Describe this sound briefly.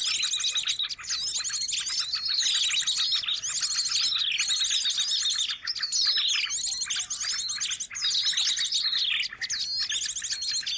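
A bird-trapping lure recording of small songbirds calling: a busy, layered mix of high, rapid chirps and trills.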